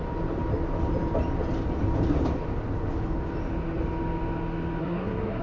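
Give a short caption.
Tobu 10000 series electric train running.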